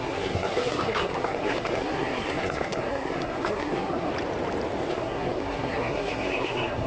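Outdoor waterside ambience: a steady low rush of water and wind, with scattered faint clicks and a short chattering bird call about six seconds in.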